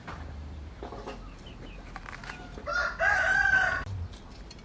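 A rooster crows once, about two and a half seconds in, for about a second; it is the loudest sound. A knife taps lightly on a wooden chopping board as a bell pepper is cut.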